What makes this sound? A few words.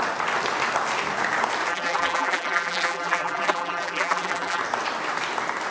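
applause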